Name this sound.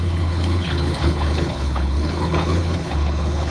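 dozer engine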